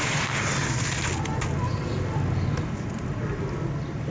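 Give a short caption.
A hand squeezing and crumbling damp, gritty sand-cement mix in a bucket.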